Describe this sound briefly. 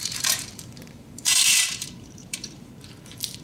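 Metal uniform buttons clattering in a metal tin as a hand drops and stirs them. There are three bursts of jingling clatter.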